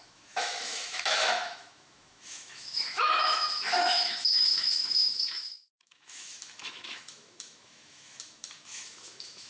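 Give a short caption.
Pug puppy barking and yapping in play.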